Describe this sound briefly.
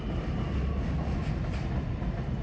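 New York City Subway R211T train arriving at a station, growing steadily louder as it comes in, its wheels clacking over the rail joints.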